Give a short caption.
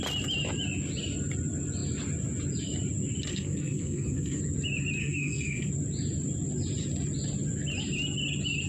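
Mangrove wildlife ambience.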